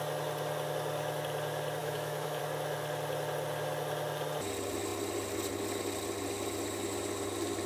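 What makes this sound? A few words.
metal lathe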